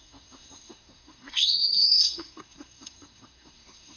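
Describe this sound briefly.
Male silver pheasant calling.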